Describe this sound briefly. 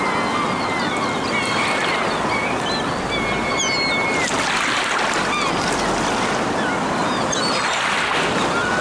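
Seaside ambience.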